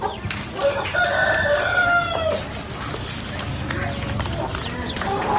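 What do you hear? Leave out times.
Ducklings peeping.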